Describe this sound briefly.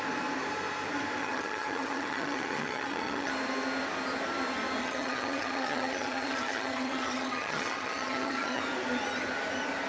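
LulzBot FDM 3D printer printing PLA parts: its stepper motors whine in shifting tones as the print head moves, over the steady hum of its cooling fans.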